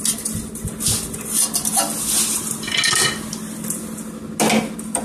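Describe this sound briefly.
Hand tools and a steel bolt clinking and clicking irregularly against the strut and steering knuckle as the bottom strut bolt is loosened and worked out, over a faint steady hum.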